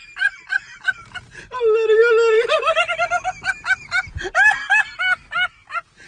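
Hysterical laughter in short, high-pitched squeaky whoops, about three a second, with one longer drawn-out note about one and a half seconds in.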